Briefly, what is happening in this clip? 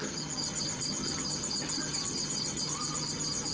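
Crickets chirping in steady, evenly pulsed trills at two different pitches.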